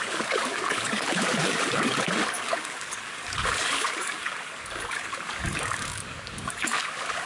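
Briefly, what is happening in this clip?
A hooked salmon splashing and thrashing at the surface of a shallow river as it is played on a spinning rod, in irregular bursts of splashes over the steady rush of the current.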